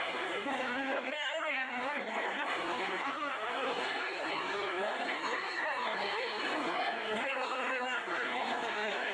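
Many children's voices talking over one another in a large room, a steady crowd hubbub with no single voice standing out. The sound drops out for an instant just after the start.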